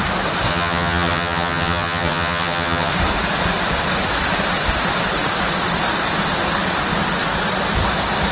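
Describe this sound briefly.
Steady rushing of a rocky mountain stream, an even hiss throughout.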